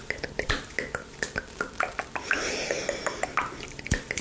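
Close-miked ASMR mouth sounds of the 'coconut rain' trigger: a quick, irregular run of wet tongue clicks and pops, several a second, with a brief breathy hiss about halfway through.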